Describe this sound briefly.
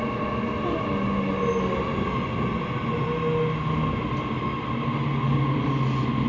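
JR East E501 series electric train slowing for a station stop: the traction motors' whine falls steadily in pitch as the train decelerates, over the running noise of wheels on rail. Thin high brake squeals come in during the later part.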